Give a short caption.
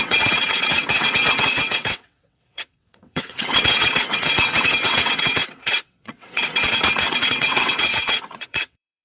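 Pears being crunched up in the grinder of a hand-cranked cider press patented in 1921, with the clatter of its cast-iron cutters and gears.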